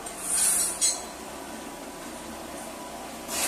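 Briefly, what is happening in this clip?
Small air-cooled engine on water-well drilling equipment, running loud and steady with a high whine over its rumble.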